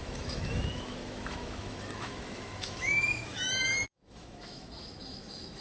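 A bird's quick run of short, sweeping high chirps about three seconds in, cut off suddenly about a second later, over a low outdoor rumble.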